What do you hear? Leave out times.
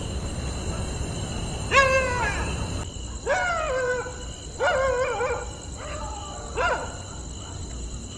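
A dog barking, about ten short, falling barks at irregular intervals, over a steady high drone of night insects.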